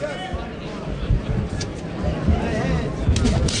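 Arena crowd and cageside voices shouting in the background, with a few dull thumps as the two fighters close in on each other on the cage canvas.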